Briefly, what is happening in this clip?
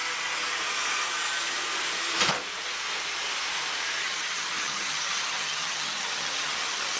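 HO scale model trains running on the layout: a steady whirring hiss.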